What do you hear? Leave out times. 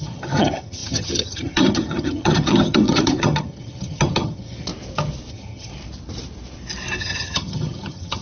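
Irregular metal clanks, clicks and scraping as a pipe wrench grips and twists the cut-off driveshaft of an outboard gearcase, knocking against the water pump housing.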